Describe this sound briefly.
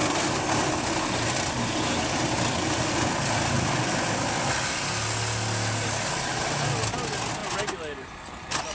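Engine-driven powered rescue equipment running.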